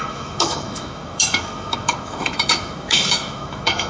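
About a dozen sharp, irregular clicks and light clinks of metal kitchenware being handled: a spoon against dishes and a cast-iron skillet set on the stove.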